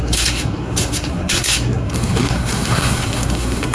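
Frozen tempura shrimp being set down on an aluminium-foil-lined baking sheet: a few brief crinkles and taps of the foil, the loudest near the end.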